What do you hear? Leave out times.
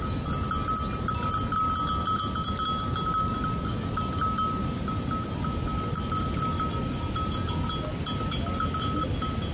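Livestock bells on a grazing flock, ringing and clinking irregularly with a bright, steady pitch, over a low steady background noise.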